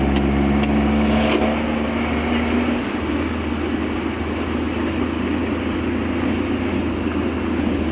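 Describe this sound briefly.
A motor vehicle's engine running with road noise, heard from inside the cab while driving.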